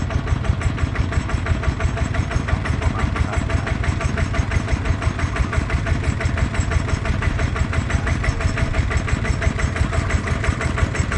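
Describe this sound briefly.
A small engine running steadily at a low, even speed, its beat regular throughout.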